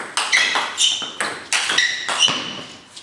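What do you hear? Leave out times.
Table tennis rally: the ball clicking sharply off the bats and the table, back and forth in quick succession.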